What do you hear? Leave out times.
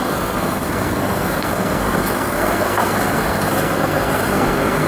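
Steady mechanical hum with an even noise and no change in level, broken by a few faint clicks.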